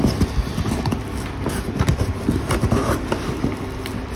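Corrugated cardboard box being opened and handled by hand: irregular light taps, scrapes and rustles as the flaps are lifted and folded back, with a sharper knock near the end.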